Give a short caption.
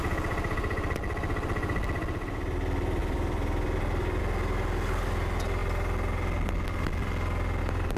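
Auto rickshaw's small single-cylinder engine running with a rapid, steady putter, heard from inside the open cabin as it rides along.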